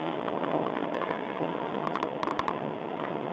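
Steady rushing background noise over the recording mic, with a few short clicks and knocks about halfway through and again near the end.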